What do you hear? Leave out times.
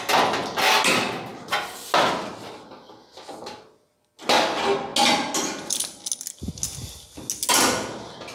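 Sheet-metal body panel clanking and rattling as it is handled, set onto a wire-frame buck and shifted into place, with a string of sharp metallic knocks that ring briefly.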